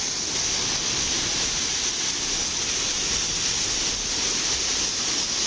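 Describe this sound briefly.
Large whirlpool sucking river water down into a lock's filling intake pipes, a steady thunderous rushing of water.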